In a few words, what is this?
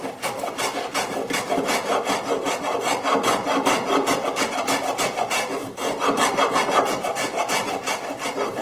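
woodworking hand tool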